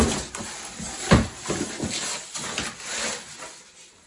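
Cardboard packaging being pulled off and handled around a heavy 18-inch subwoofer: a series of knocks, thumps and scraping rustles, the loudest thump about a second in, tailing off near the end.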